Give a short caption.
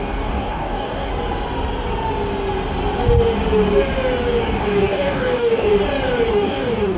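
Class 323 electric multiple unit approaching, its traction motors whining in tones that slide down in pitch again and again as it slows, over the rumble of wheels on rail.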